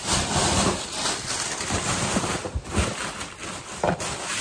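Rustling and crinkling of a plastic shopping bag as items are handled and taken out, with a light knock about four seconds in.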